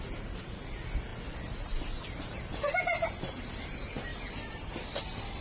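A short wavering animal call about three seconds in, over small birds chirping and outdoor background noise.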